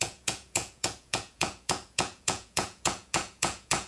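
Small hammer tapping a brass punch in a steady run of sharp metal taps, about four a second, drifting a steel replacement rear sight sideways into a pistol slide's dovetail.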